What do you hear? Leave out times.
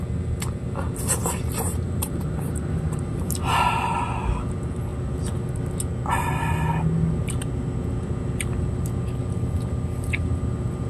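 Ramen noodles being slurped in several short bursts, with chewing in between, over a steady low hum.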